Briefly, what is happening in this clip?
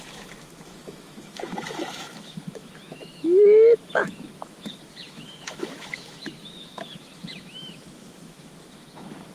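Water sloshing and splashing around a kayak in short bursts, with small birds chirping repeatedly.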